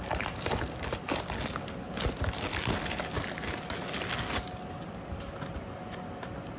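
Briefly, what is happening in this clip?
Plastic wrapper of a Magic: The Gathering Unfinity collector booster pack being crinkled and torn open, with many small crackles and a few louder rips spread through.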